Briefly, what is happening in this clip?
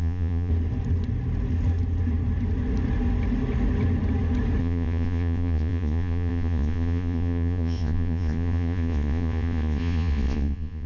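Steady low rumble of wind buffeting an action camera's microphone while riding a bicycle, mixed with tyre noise on asphalt.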